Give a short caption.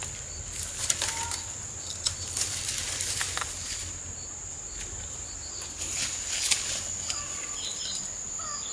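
Insects droning outdoors, a steady high-pitched tone that runs on without a break.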